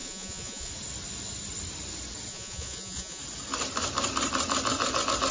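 Steam hissing steadily through a small homemade V-twin steam engine. About three and a half seconds in, the engine starts running with a fast, even, rhythmic beat.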